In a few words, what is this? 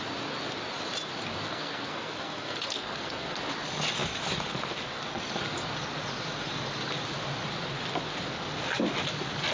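food handling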